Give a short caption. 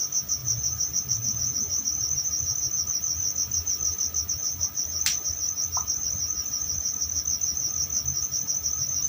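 A cricket trilling continuously in a fast, even, high-pitched pulse.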